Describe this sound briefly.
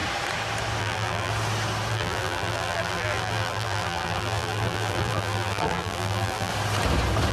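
Hydraulic excavator with a demolition grapple breaking up a concrete structure over its diesel engine's steady hum.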